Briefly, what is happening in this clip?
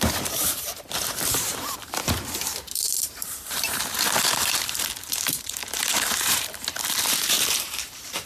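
Cardboard parcel being unpacked by hand: packing tape torn off, flaps opened, and plastic bubble-wrap bags crinkling and rustling, with scattered sharp clicks.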